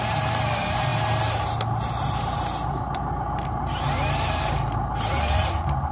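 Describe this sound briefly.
Small electric motors and gearboxes of RC model trucks whining steadily under load, the pitch wavering up and down as the trucks strain in deep mud, over a low rumble.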